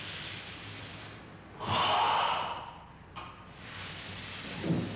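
Controlled Sanchin kata breathing of a Goju-ryu karateka: a long steady hiss of breath, then a loud forced breath about one and a half seconds in, then another long steady hiss from about three seconds in.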